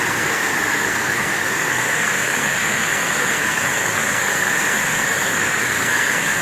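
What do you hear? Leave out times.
Loud, steady rush of muddy river floodwater pouring over a weir and churning in the pool below.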